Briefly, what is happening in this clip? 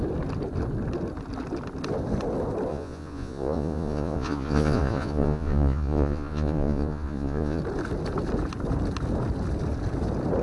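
Mountain bike riding over a rough dirt and grass trail: continuous rumble of the tyres on the ground, with frequent clicks and rattles from the bike and its handlebar fittings, and wind buffeting the microphone.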